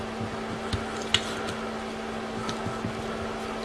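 Steady low hum of room tone, with a few faint clicks about a second in as the hard plastic jet-pump housing is handled.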